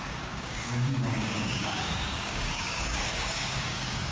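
Radio-controlled cars running on an indoor race track: whining motors rising in pitch over a steady, dense hiss.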